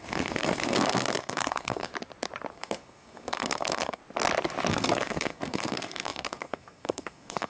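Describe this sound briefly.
Clear plastic packaging bag crinkling and crackling in irregular bursts as hands work a figure out of it.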